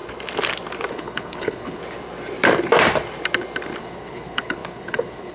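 Handling noise: scattered clicks and knocks, with two louder rustling, scraping bursts about two and a half seconds in.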